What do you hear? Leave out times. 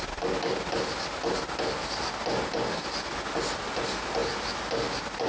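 Chalk writing on a blackboard: an irregular run of short taps and scratches.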